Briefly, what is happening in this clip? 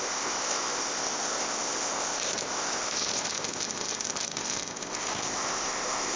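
Steady rush of river current over a rocky run.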